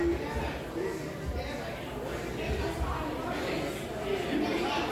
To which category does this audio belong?
Soundscapes > Indoors